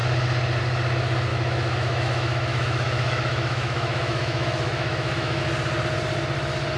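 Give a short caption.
Loaded coal train's hopper cars rolling past: a steady, loud rumble of steel wheels on the rails.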